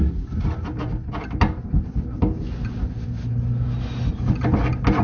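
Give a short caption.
Irregular clicks, knocks and scraping of a wrench and metal plumbing fittings being handled in the cramped cabinet under a kitchen sink, as the old faucet's supply line is worked loose.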